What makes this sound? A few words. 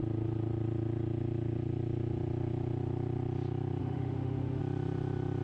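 motorcycle engine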